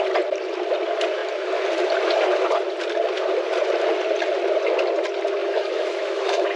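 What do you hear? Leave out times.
Water lapping and sloshing against a fishing boat's hull, with a steady hum and scattered small clicks.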